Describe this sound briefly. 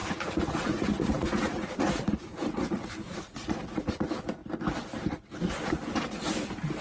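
A faux-leather and canvas handbag rustling and crinkling as it is handled and shaped by hand, with scattered small clicks and knocks.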